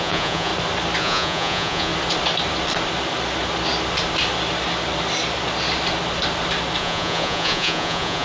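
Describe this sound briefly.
Steady recording hiss with a low electrical hum, and scattered small clicks and ticks at irregular times.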